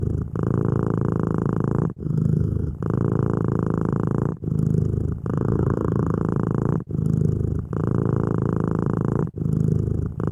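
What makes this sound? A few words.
cat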